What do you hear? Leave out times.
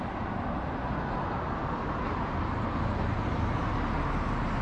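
Road traffic from a street of passing cars and a motorcycle.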